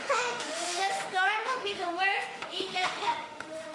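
Children's voices speaking, high-pitched, several short phrases one after another.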